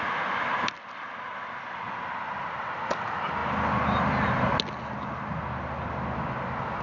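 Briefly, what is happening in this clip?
Steady outdoor ballpark background noise from the camera microphone that jumps in level at each edit. A few sharp single knocks of a baseball striking a bat and a glove during fielding and catching drills.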